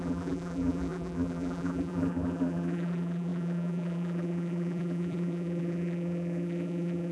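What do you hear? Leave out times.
Camaro drag car's engine idling with a low, steady note as the car creeps up to the starting line.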